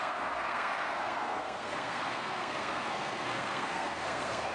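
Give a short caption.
Motorway traffic, lorries and cars passing below: continuous tyre and engine noise that swells as each heavy vehicle goes by and eases between them.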